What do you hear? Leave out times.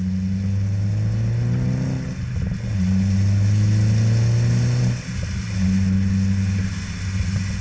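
Exhaust note of a Mini Cooper R56 four-cylinder engine through a Cobra Sport resonated stainless-steel cat-back exhaust, heard at the twin tailpipes while driving. The note climbs with the revs and drops back sharply several times.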